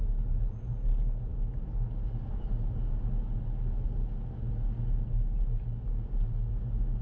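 Steady low rumble of wind and road noise on a bike-mounted GoPro's microphone while riding.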